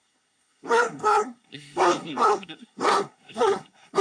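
Basset hound barking, about seven short barks at roughly two a second, starting about half a second in.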